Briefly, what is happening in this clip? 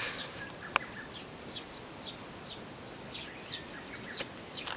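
Small birds chirping outdoors: many short, high chirps over a steady background hiss.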